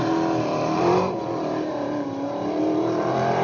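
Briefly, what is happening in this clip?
Formula Offroad buggy's engine at high revs under full load as it climbs a steep sand hill.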